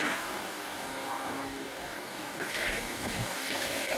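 A metal spatula clanks sharply against a large steel wok right at the start. Then come softer stirring and scraping over a faint sizzle as glazed vegetarian chicken wings are tossed in the pan.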